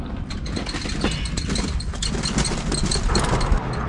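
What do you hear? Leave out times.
Loaded touring bicycle being pushed over a rutted dirt track: its rear freewheel ticks steadily as the wheel rolls, with scattered crunching and clicking of tyres and feet on the loose gravel.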